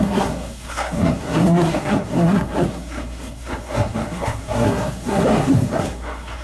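A dog's fur, chin and mouth rubbing and pressing on a large latex balloon, making irregular rubbery squeaks and scrapes.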